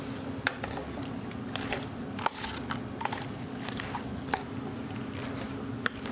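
Metal spoon stirring shredded cabbage, carrot and ham with beaten egg in a stainless steel bowl: wet crunching of the vegetables and scattered sharp clicks of the spoon against the bowl, over a steady low hum.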